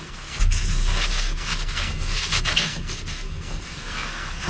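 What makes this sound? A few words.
cloth wiping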